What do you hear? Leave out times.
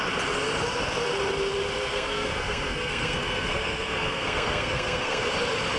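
Electric go-kart running laps on an indoor track, heard from a camera on the kart. The motor whine rises and falls with speed over a steady rumble of tyres and chassis vibration.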